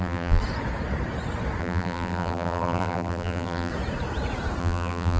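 Steady low wind noise, with a few faint, short bird chirps in the first half.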